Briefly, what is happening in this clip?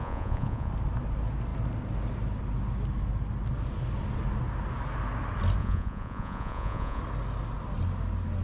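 A car engine running.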